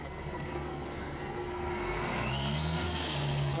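A motor vehicle's engine running nearby, rising in pitch and level about two seconds in with a climbing whine, then holding steady.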